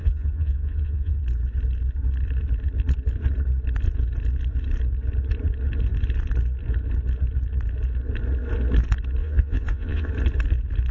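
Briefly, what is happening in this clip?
Mountain bike rolling over a forest trail: steady tyre and drivetrain noise with frequent small rattles and knocks from bumps, under a strong low wind rumble on the action camera's microphone.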